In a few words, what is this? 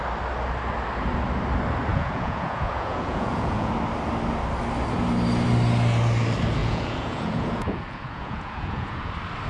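road traffic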